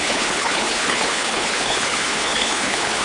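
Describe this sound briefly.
Steady faint hiss, with a few faint computer-mouse clicks.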